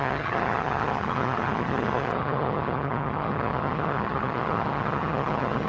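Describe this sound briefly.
Porsche 911 (993) air-cooled flat-six engine accelerating and changing gear as the car drives along a winding road, heard across several cut shots.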